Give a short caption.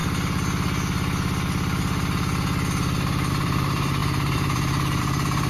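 Changfa single-cylinder diesel engine running steadily, belt-driving a 6N70 rice huller-polisher that is milling paddy, the mill's whirring mixed in with the engine's even beat.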